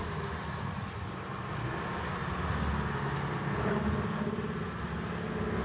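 Sportfishing boat's engine running steadily, a low drone with a rushing noise over it.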